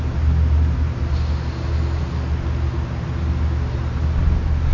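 Steady low rumble with a faint hum, from a fume hood's extraction fan running.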